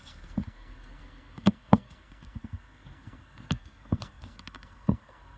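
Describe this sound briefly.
A run of irregular sharp knocks and taps.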